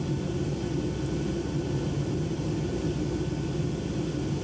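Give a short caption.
Steady cabin noise inside a Boeing 757-200 climbing out after takeoff: a constant engine drone and rush of air past the fuselage.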